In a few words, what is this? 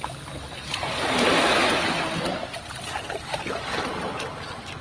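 waves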